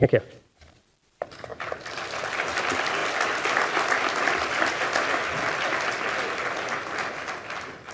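Audience applauding, starting about a second in and tapering off near the end.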